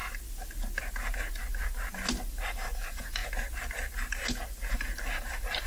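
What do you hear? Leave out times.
An alcohol pad rubbed over the plastic keycaps of an HHKB Professional 2 keyboard, with a few sharp clicks along the way.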